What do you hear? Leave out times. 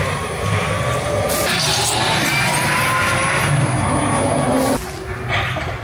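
Electric Jungheinrich order-picker truck driving, its drive motor giving a faint whine that rises slowly in pitch over a steady hum.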